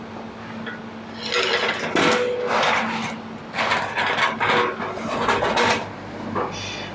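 Produce crates and a metal hand truck clattering as they are handled: a run of knocks and scrapes lasting about four seconds. The loudest is a sharp metallic bang about two seconds in that rings briefly. A low steady hum sits underneath.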